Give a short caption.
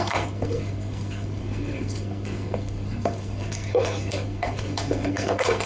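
Yorkshire pudding batter being beaten by hand with a metal utensil in a mixing bowl: quick runs of light clicks and taps against the bowl in three spells, over a steady low hum.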